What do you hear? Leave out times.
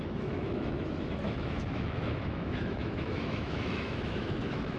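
Four-unit lash-up of Union Pacific diesel-electric locomotives running with a steady, heavy engine rumble, broken by a few sharp metallic clanks.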